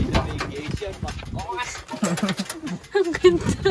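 People talking in short phrases, untranscribed, mostly in the second half.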